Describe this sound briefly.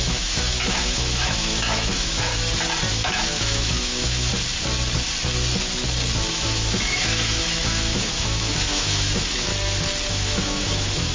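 Raw ground-beef burger patties sizzling on a hot propane Blackstone griddle, a steady frying hiss.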